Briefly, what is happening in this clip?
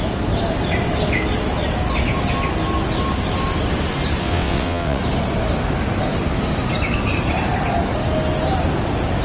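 Woodland ambience of wild birds calling in the trees.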